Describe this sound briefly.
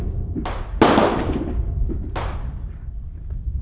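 Rifle gunshots on an open range, among them a .50 BMG rifle.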